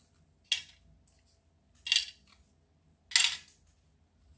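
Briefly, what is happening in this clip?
Small plastic parts of a disassembled toy remote-control handset being handled: a few faint clicks.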